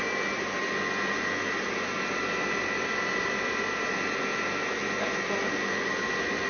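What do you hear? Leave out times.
Electric stand mixer running steadily, creaming butter and sugar, with an even motor whine.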